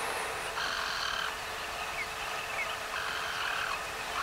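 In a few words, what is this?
animal call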